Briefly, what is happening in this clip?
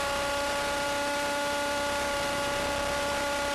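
RC helicopter engine and rotor heard from a camera mounted on the helicopter.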